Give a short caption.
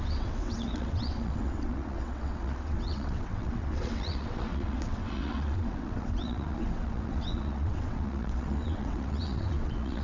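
Small birds chirping: short high chirps come in scattered runs throughout, over a steady low rumble.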